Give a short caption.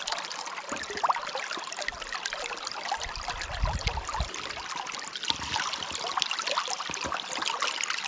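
Shallow river current running and trickling close by, with a few low bumps from handling.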